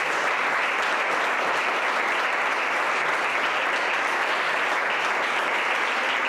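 A roomful of people applauding: steady, loud hand clapping.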